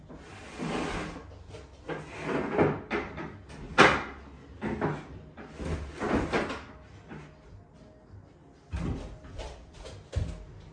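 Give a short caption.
Wooden and metal parts of an IKEA Hemnes daybed frame being handled: a string of separate knocks, thuds and rubbing scrapes.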